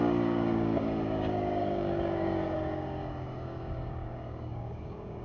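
Ducati 959 Panigale's L-twin engine running under throttle and fading steadily as the bike rides away, with a brief break in the note about half a second in.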